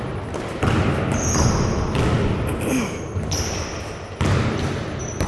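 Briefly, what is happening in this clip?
Basketballs bouncing on a hard gym floor, a run of sharp thuds ringing in a large echoing hall, with short high squeaks scattered in between.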